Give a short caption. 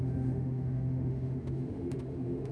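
Turboprop airliner's engines and propellers running, heard inside the cabin as the plane rolls along the runway after landing.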